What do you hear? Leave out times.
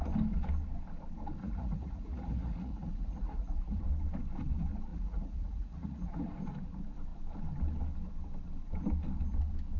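Wind buffeting the microphone over water sloshing against a drifting boat's hull, a steady low rumble that swells in patches.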